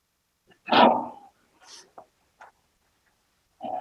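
Video-call audio cutting out on an intermittent internet connection: dead silence broken by one short garbled burst about a second in, a few faint blips, and another brief fragment near the end.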